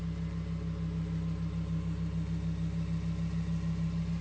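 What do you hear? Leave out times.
Lamborghini Huracán EVO's 5.2-litre V10 idling, loud and steady at an even pitch with a slight regular throb.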